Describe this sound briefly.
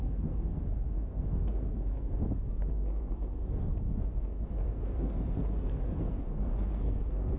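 Toyota FJ Cruiser driving on a snow-covered trail.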